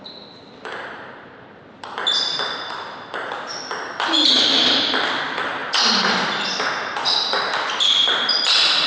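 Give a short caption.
Table tennis rallies: the ball clicking off the bats and the table in quick runs of sharp, ringing hits, three rallies with short pauses between points.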